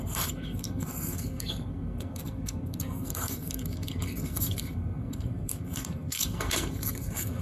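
Snap-off utility knife slicing through packing tape on a small cardboard mailer: a run of short scrapes and clicks as the blade works along the edge, with a few louder clicks about five and a half to six and a half seconds in.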